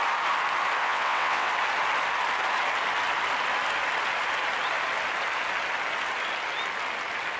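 Applause from a crowd, an even clatter of many hands clapping that slowly fades.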